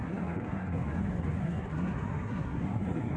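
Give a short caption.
Steady low rumble of road and wind noise inside a car cabin while driving at highway speed.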